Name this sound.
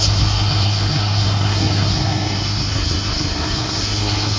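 lawn mower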